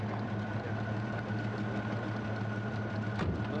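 A vintage car's engine idling steadily, with a single knock about three and a half seconds in.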